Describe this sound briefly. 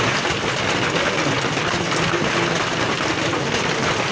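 Steady rain falling on wet pavement: a dense, even hiss of drops with many small ticks.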